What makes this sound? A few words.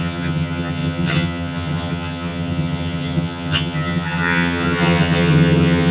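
motor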